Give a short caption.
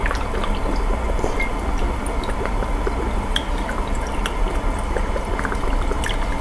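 Balsamic vinegar trickling in a thin stream from a bottle into a plastic measuring cup, with small drips and ticks.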